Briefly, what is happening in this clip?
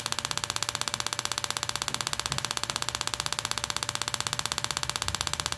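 KTM 1190 Adventure stick ignition coil on a test jig, firing its spark plug over and over: a steady, rapid ticking buzz of sparks.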